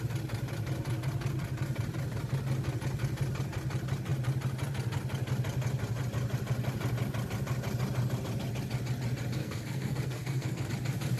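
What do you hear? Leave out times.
Merryweather self-contained steam fire pump running under load.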